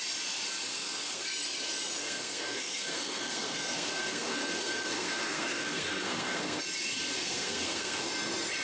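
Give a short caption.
Tank cars of a CSX freight train rolling past close by: steel wheels running on the rails with a steady high wheel squeal over the rumble and clatter of the cars.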